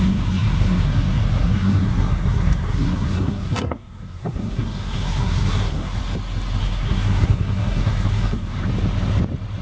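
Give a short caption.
Chevrolet 454 big-block V8 idling steadily with a low, even rumble.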